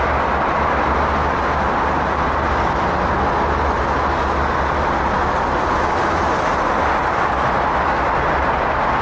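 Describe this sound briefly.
Dense city street traffic: a steady hum of engines and tyres from many cars.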